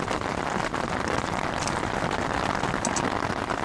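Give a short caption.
Steady heavy rain drumming on a tent's fabric, heard from inside the tent. A few light clicks of a fork against the bowl stand out now and then as noodles are mixed.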